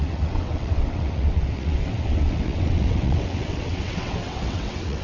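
Sea surf breaking and washing up the beach, with wind buffeting the microphone in a gusting low rumble. The hiss of a wave washing in swells about three and a half seconds in.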